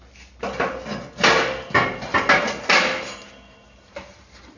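Steel slats of a CNC plasma table's cutting bed clattering together as they are handled: a quick run of sharp metallic clanks with ringing, from about half a second in to about three seconds in.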